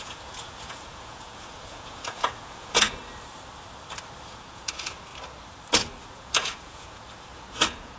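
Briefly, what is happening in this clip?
Hand tools clinking and knocking against metal while a car's front brake drum and hub are taken apart. There are about a dozen sharp, separate clicks.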